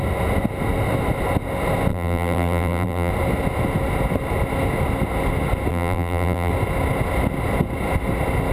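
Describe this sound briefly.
Motorcycle cruising steadily at about 55 to 60 mph: the engine running evenly under a constant rush of wind over the microphone, with no gear changes or other events.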